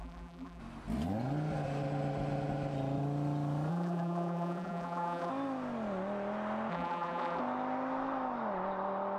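Audi RS Q3's turbocharged five-cylinder engine and exhaust launching hard from standstill. The note jumps up about half a second in as the car takes off, then climbs through the revs and drops back twice at the upshifts as it pulls away.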